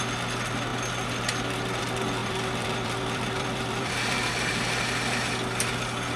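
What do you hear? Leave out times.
Atlas metal lathe running under power, its motor and drive giving a steady hum while it takes light threading passes on a steel part.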